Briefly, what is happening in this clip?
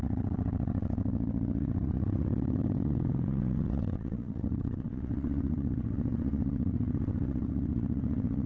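Triumph Scrambler 1200 XC's 1200 cc parallel-twin engine running at low revs while the bike rolls slowly.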